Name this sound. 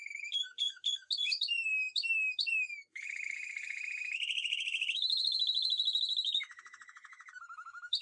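canary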